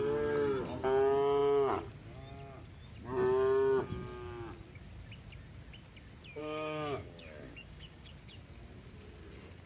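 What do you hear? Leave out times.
Several domestic cattle mooing: about a dozen calls of varying length with pauses between, some overlapping.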